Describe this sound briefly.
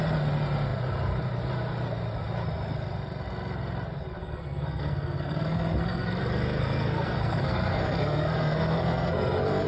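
A vehicle's engine running as it drives over a dirt and gravel road, heard from inside the cab over tyre and road noise.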